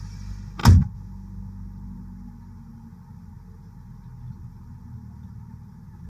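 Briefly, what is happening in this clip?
A parked car's engine idling steadily, heard from inside the cabin. Sharp knocks and clicks fall over it.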